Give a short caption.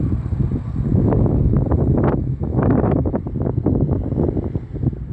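Wind buffeting a smartphone's built-in microphone.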